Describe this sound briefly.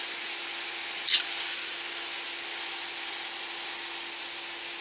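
Steady low hum with scattered light clicks and taps from handling a nail polish bottle and brush while polish is brushed onto a fingernail.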